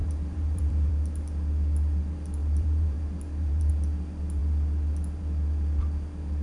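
Steady low electrical hum that swells and dips about once a second, with faint scattered clicks of a computer mouse.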